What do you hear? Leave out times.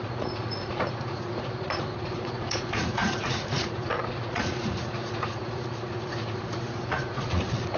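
Irregular metal clinks and taps of steel sockets and the bar handle on a hand-turned screw press, used to push rubber strut rod bushings into place, with a short ring after some of the clinks. A steady low hum runs underneath.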